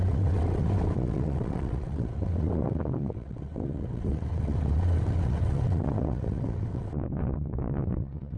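Aviat Husky's freshly overhauled Lycoming O-360, a four-cylinder air-cooled aircraft engine, running steadily with the propeller turning. Near the end the sound changes abruptly to wind buffeting the microphone, with the engine further off.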